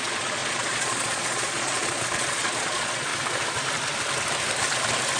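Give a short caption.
Rocky creek rushing over a small cascade, the running water growing steadily louder as it comes closer.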